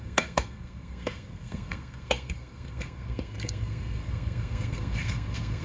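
Kitchen knife clicking against a wooden cutting board as an eel is cut, a handful of sharp taps in the first four seconds. Underneath, a steady low rumble grows louder about four seconds in.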